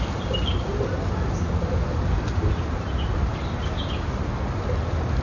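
Outdoor ambience: a steady low rumble with a few faint, short bird-like chirps scattered through it.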